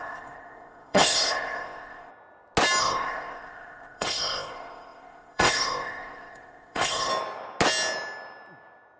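Six shots from a Colt 1911 MK IV Series 80 .45 ACP pistol, each followed by a steel target plate ringing and fading out over about a second; the last two shots come close together. The ring of a shot fired just before is still fading at the start.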